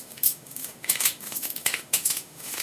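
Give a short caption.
Plastic Oreo biscuit wrapper crinkling and crackling as it is peeled off a frozen ice-cream bar, in irregular runs of crackles.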